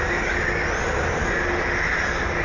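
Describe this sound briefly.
Several 1:10 electric RC touring cars with 17.5-turn brushless motors racing: high, thin motor whines that rise and fall as the cars accelerate and brake, over a steady rushing hiss.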